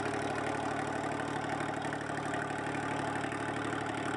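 Chamberlain Super Ninety tractor's turbocharged two-stroke GM Detroit Diesel engine idling steadily.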